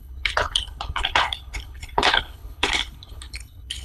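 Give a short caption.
Paper quick-start leaflet handled close to the microphone: unfolded, flapped open and folded back.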